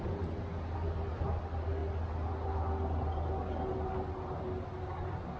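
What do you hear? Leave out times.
Steady rush of falling water from a small waterfall.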